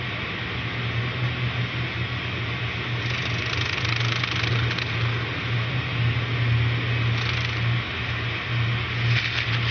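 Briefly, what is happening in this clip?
Car wash running: a steady rush of noise over a low hum.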